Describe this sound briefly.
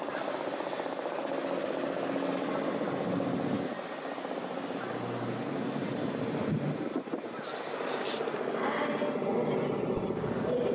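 Indistinct voices over a steady rumbling background, with no clear words.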